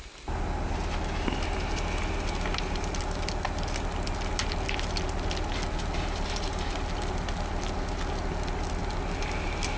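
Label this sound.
car engine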